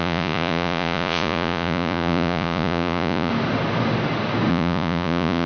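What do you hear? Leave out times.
Steady city street noise, mostly traffic.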